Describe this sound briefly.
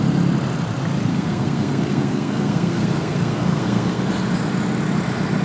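Steady low rumbling background noise with no distinct events, of the kind PANN files as vehicle or traffic noise.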